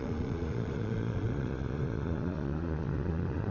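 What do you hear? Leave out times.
A steady mechanical drone with a constant pitched hum and a low rumble underneath, holding an even level throughout.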